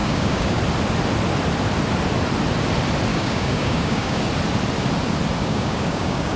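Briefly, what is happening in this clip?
Ocean surf breaking on a beach: a steady, unbroken wash of waves with a heavy low rumble, no single crash standing out.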